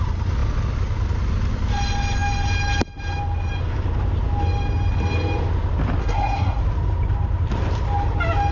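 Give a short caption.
Motorcycle horn tooting over the steady low rumble of a dirt-trail ride. The horn gives a long toot.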